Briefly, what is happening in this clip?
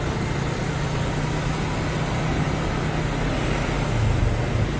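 Motorcycle engine running while riding in slow traffic, rising in pitch a few times as it speeds up, with low wind rumble and other traffic around it.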